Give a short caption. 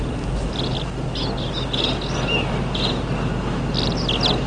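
Birds chirping: many short, high chirps scattered throughout, over a faint low hum.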